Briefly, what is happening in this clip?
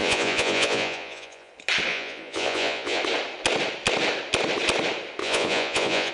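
Revolver shots fired in quick strings, heard close and loud from the shooter's own hat-mounted camera.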